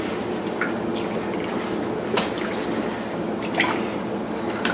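A person drinking from a plastic water bottle: a few faint wet clicks and gulps, spaced irregularly, over a quiet steady background.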